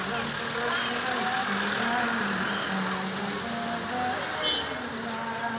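A sung chant in long held notes that step up and down in pitch, over steady vehicle and street noise.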